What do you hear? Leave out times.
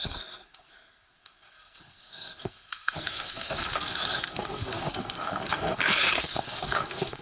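Footsteps of a person walking on a grassy forest path, separate soft thuds at an uneven pace.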